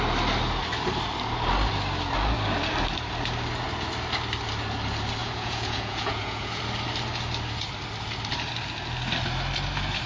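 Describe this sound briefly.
International Harvester tractor engine running steadily as the tractor drives through thick brush.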